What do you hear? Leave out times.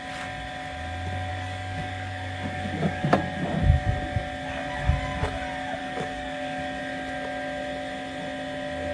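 Hard plastic car armrest parts being handled and turned over on a wooden table: scattered clicks and knocks of plastic on plastic and wood, over a steady background hum.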